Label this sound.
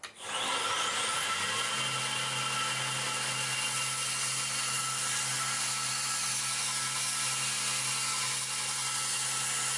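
belt grinder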